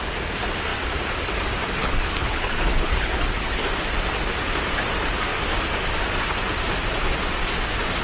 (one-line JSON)
{"title": "berlin, sanderstraße: unter balkon - the city, the country & me: under balcony", "date": "2012-06-05 02:30:00", "description": "the city, the country & me: july 17, 2012\n99 facets of rain", "latitude": "52.49", "longitude": "13.43", "altitude": "47", "timezone": "Europe/Berlin"}